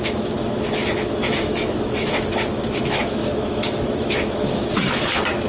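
Pen writing on a sheet of paper, a run of short, irregular scratching strokes. Near the end the sheet is picked up with a louder rustle.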